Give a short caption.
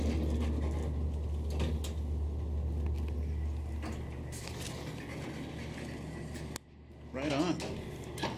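Vintage Otis traction elevator car travelling.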